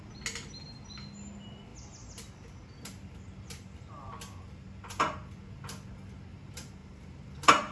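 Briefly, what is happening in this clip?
Metal clanks and clicks from a jack being let down and repositioned under the truck. Scattered faint clicks give way to sharper, ringing clanks.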